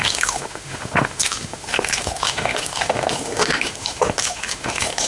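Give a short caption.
Close-miked eating sounds: a person biting and chewing a soft white food, with many small sharp mouth clicks and smacks at an uneven pace.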